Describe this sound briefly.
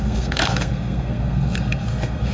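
A deck of tarot cards being shuffled by hand.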